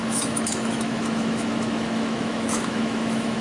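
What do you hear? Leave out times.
Thin laser-cut steel sculpture parts clinking and scraping as the spider's legs are wiggled into the tight slots of the body piece for a test fit. Scattered light clicks sit over a steady hum.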